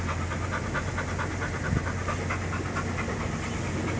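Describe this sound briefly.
A dog panting quickly and evenly inside a moving van, over the low steady hum of the engine and road.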